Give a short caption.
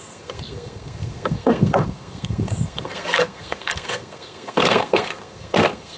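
Intermittent clicks and knocks of a Stihl strimmer's plastic handle and shaft parts being handled and fitted against a wooden table.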